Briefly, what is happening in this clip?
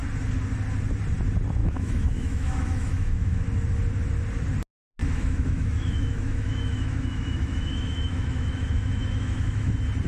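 Loud, steady low rumble on the open car deck of a ferry under way: the ship's engine drone mixed with wind buffeting the microphone.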